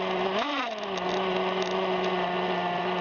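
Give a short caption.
Force .21 nitro engine of an Ansmann Virus 3.0 RC buggy running at a steady idle.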